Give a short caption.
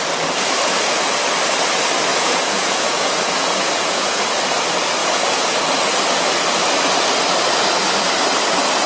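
Waterfall of mountain stream water falling over 30 feet onto rock, a steady, continuous rush.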